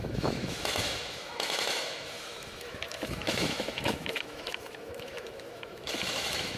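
Airsoft guns firing in several short bursts of rapid, sharp snapping shots, the busiest volley about three and a half seconds in.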